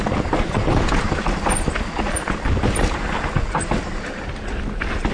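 YT Capra Core 2 full-suspension mountain bike descending a rough dirt trail: tyres rumbling over the ground, with frequent irregular knocks and rattles as the bike hits bumps and rocks.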